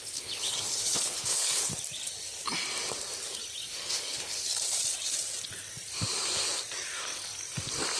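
Scattered crunches and scrapes on a gravel road as a branch is worked under a jararacuçu to lift it, with a few short hissy bursts, over a faint steady background.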